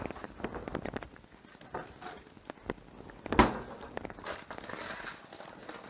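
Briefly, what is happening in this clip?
Kitchen handling noises.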